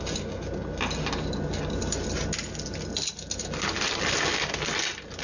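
Metal costume jewelry clinking and jingling as hands rummage through a plastic zip-top bag of it, with the bag rustling. The jingling comes in clusters of small clicks, busiest in the second half.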